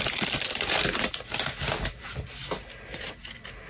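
A foil trading-card pack wrapper crinkling and tearing open in a quick run of rustles, dying away after about a second and a half into faint handling of the cards.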